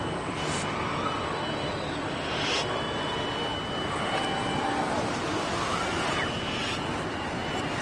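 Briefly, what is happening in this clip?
Car assembly-plant floor noise: a steady roar of machinery and air.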